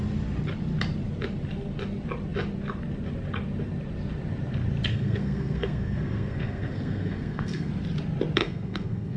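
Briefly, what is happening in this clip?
Close-miked chewing of fresh shrimp-and-pork spring rolls in rice paper: soft wet mouth sounds with many small irregular clicks and smacks. A steady low hum runs underneath.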